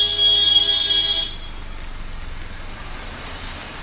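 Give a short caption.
Car driving with a heavy low road rumble.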